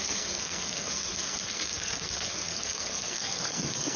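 Ground-beef burger patty sizzling in a pan on a portable gas stove: a steady frying hiss with fine crackles.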